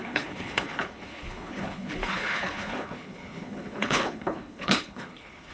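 Handling noise as a flat-screen TV is turned round on its stand on a table with cables around it: a few light knocks and clicks, and a rustling stretch in the middle.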